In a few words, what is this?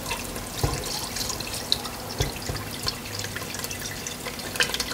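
liquid pouring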